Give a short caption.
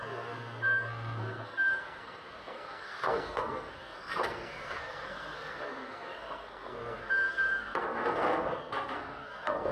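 Electric 1/12-scale GT12 RC cars racing on an indoor carpet track.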